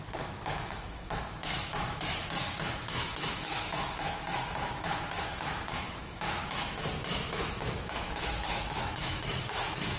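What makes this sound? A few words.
hammer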